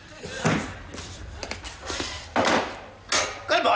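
A door banging open, with a few sharp knocks and thuds, the two loudest a little under a second apart late on.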